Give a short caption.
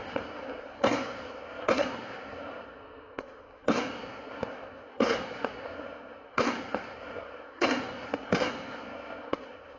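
Compound firework cake firing aerial shots one after another.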